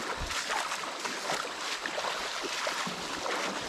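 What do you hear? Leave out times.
River water splashing and rushing around a kayak, with a steady run of many small splashes and knocks.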